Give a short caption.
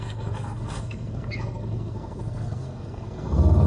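Small outboard motor on an inflatable boat running at low speed.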